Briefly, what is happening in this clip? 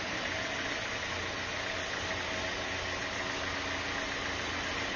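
Band sawmill running steadily, its blade sawing lengthwise through a large teak log, a continuous mechanical drone of the machine with the noise of the cut.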